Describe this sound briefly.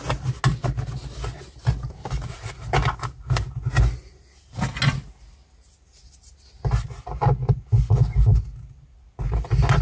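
Handling noise: hands rubbing and knocking on a smartphone held close to its microphone, with scraping and clicks from the plastic trim cover around a car's rear-view mirror.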